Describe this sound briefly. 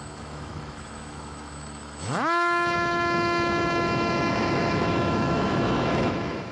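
Electric motor and propeller of a homemade RC SU-27 foam plane spooling up to a high whine at launch, easing back.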